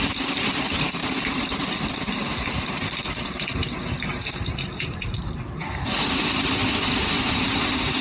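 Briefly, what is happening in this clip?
A stream of water splashing onto a metal gas grill and running off it in a steady hiss.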